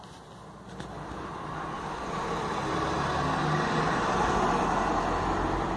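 A car passing by, its road noise swelling for a few seconds and starting to fade near the end.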